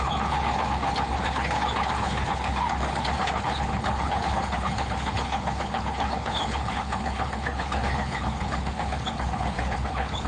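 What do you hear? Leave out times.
Shantui crawler bulldozer's diesel engine running under load, with the steady clatter of its steel tracks as it pushes sand.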